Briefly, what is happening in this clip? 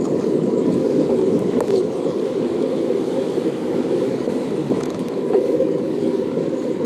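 Steady rolling noise of a bicycle ridden along a paved bike path beside road traffic.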